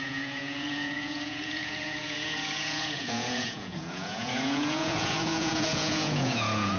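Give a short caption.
BMW E30 doing burnouts and donuts: the engine is revving hard with its pitch swinging up and down, and the tyres are squealing and skidding.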